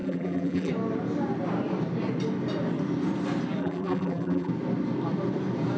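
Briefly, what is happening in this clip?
Steady low rumble of café background noise with indistinct voices, and a fork clinking against a plate.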